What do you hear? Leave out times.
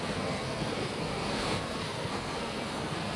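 Steady, even rushing of a mountain waterfall falling through a rocky gorge.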